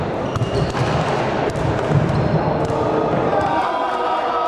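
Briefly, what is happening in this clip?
Echoing voices of players and onlookers chatting and calling across a sports hall, with frequent sharp knocks and thuds from badminton play on a wooden court.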